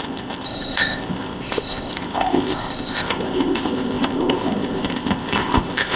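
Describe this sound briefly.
A plastic spoon stirring thick, creamy macaroni and cheese in a stainless-steel Instant Pot inner pot: wet, sticky squelching with a few clicks of the spoon against the pot.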